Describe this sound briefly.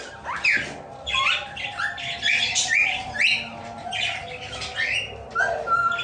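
Small parrots calling.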